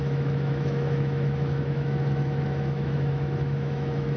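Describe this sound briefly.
Cabin noise of a Boeing 787 slowing on the runway after touchdown, spoilers raised.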